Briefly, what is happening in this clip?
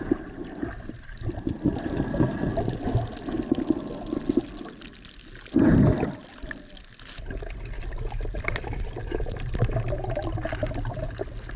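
Water heard underwater: a steady sloshing wash.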